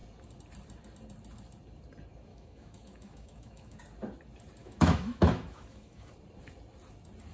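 Hands crackling and rustling through dry shredded kadayif (kataifi) dough as melted butter is worked into it, a faint run of small ticks. About five seconds in come two sharp knocks, a glass measuring jug set down on the stainless steel counter.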